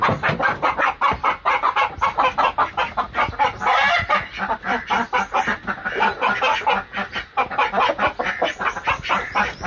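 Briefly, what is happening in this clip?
Desi chickens clucking: a rapid, continuous run of clucks with a few louder calls standing out.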